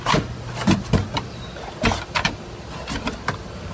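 A boxer dog moving about on a wooden deck: faint, scattered short taps and scuffs, about a dozen over four seconds, some in quick pairs.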